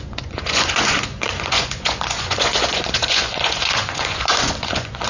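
Crinkly plastic blind bag crackling and rustling as it is handled and pulled open, in dense irregular crackles with the loudest ones past the middle.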